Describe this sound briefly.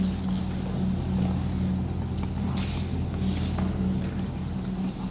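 Steady low electrical hum throughout, with faint scratchy strokes of a marker writing on a whiteboard.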